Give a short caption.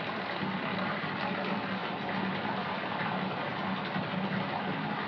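Bathtub filling.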